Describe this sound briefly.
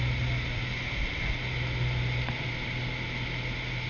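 Small plane's engine and propeller running, heard from inside the cabin.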